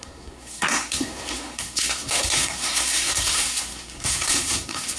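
Clear plastic shrink wrap crinkling as it is peeled off a cardboard laptop box and crumpled, starting suddenly about a second in.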